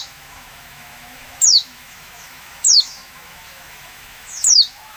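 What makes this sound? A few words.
white-eye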